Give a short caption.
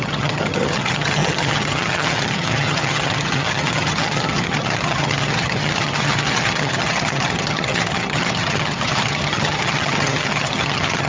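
Steady rain falling on wet pavement.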